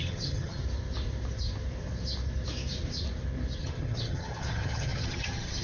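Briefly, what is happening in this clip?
Puppies squeaking.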